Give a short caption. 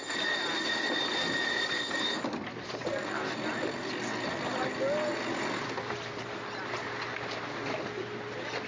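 On-board sound of a GC32 foiling catamaran sailing: a steady rush of wind and water, with the crew calling out to one another now and then.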